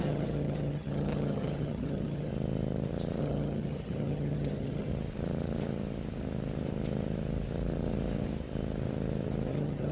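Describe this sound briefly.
Tabby kitten purring steadily and softly.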